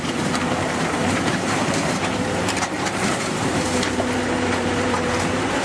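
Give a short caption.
Heavy demolition machine running steadily.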